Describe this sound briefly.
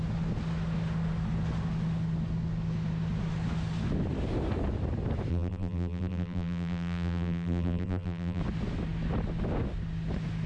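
Motorboat underway: a steady engine drone under heavy wind buffeting on the microphone and the rush of water along the hull.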